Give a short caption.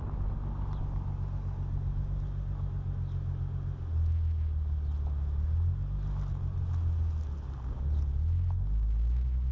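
Nissan 350Z's 3.5-litre V6 running as the car drives on, with tyre and wind noise.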